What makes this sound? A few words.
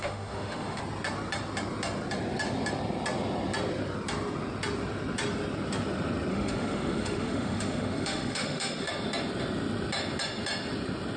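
cooking utensils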